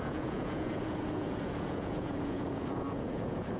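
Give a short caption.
Motorcycle engine running on the move, its pitch rising and falling with the throttle under a steady rush of wind noise on the microphone.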